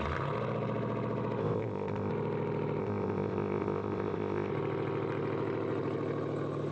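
Ram TRX's supercharged 6.2-litre Hemi V8 cold-starting through a Corsa Extreme exhaust. It fires at once, builds over about a second, then holds a steady, loud idle.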